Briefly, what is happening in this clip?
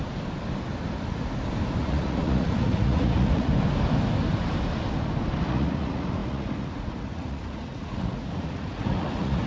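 Ocean surf breaking on a sandy beach and washing back.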